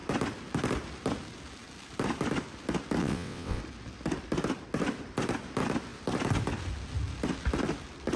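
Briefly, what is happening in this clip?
Aerial fireworks display.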